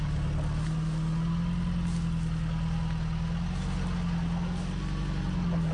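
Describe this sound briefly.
UAZ 469 off-roader's 2.5-litre engine revving up and down over and over as it labours through deep mud and water.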